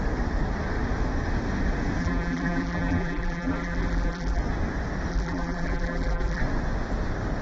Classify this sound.
Soundscapes > Nature